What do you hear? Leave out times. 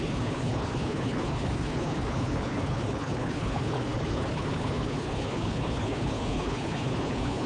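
River water pouring over a concrete weir into the pool below: a steady, unbroken rush of white water.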